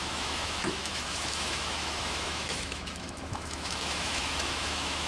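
Steady rushing hiss of wet concrete being poured into the trench behind the steel pool wall, with a sharp click about half a second in.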